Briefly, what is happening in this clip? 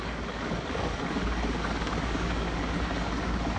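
S-64 Air-Crane heavy-lift helicopter hovering overhead with a heavy slung load, its rotors and turbine engines making a loud, steady drone.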